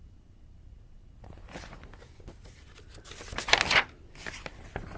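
Paper rustling as a large picture-book page is turned over, in a few swishes, loudest a little past the middle.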